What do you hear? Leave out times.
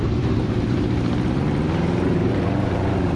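Dirt bike engine running under the rider, its revs rising and falling again and again as the bike pulls away and rides over rough, muddy ground.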